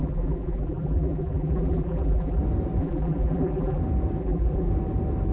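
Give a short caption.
Steady rumble of a moving car's road and engine noise, with a faint steady whine on top.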